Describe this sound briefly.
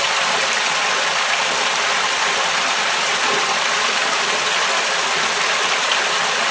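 Water rushing steadily out of the perforated inlet pipe of a homemade fleece (Vlies) filter and splashing onto the filter fleece and the water pooled below it, with the pump running.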